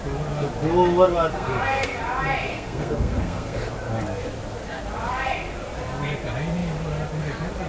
Varanasi Junction, maa surge balika intermediate collage, Railwayganj Colony, Varanasi, Uttar Pradesh, India - train leaving Varanassi
Varanassi Junction train station, waiting in train to leave